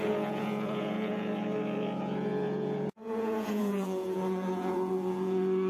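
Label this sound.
motorcycle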